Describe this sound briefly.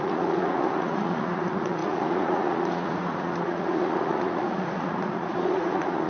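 Steady city traffic noise: a dense, even hum with no distinct events.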